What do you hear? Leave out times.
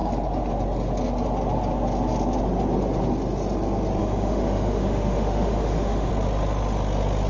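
HMT 5911 tractor's diesel engine running steadily under heavy load, smoking hard as it pulls a super seeder through paddy stubble.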